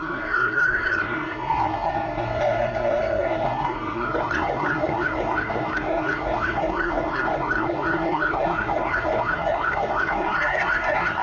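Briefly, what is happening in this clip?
Fire engine siren heard from inside the truck's cab.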